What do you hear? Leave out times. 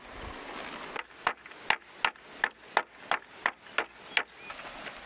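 Machete chopping along the inside of a split bamboo half, knocking out its nodes.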